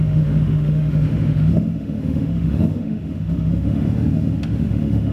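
TVR sports car engine idling steadily through its newly fitted exhaust back box, dipping slightly in level for a moment about one and a half seconds in.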